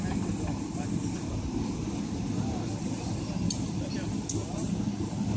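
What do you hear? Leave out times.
Steady low cabin drone of a Boeing 777-300ER taxiing on the ground, its engines at low thrust, unchanged throughout, with faint voices in the cabin.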